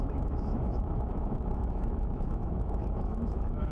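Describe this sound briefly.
Steady road and engine noise heard inside a car's cabin while it drives along a motorway at speed, a low, even rumble with no sudden sounds.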